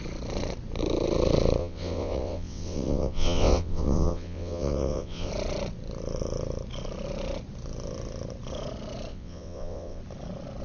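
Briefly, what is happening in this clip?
A domestic cat purring close to the microphone.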